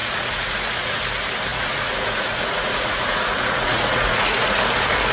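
Vegetables (bok choy, carrots and bell pepper) sizzling steadily in a hot cast-iron wok, with a few faint pops.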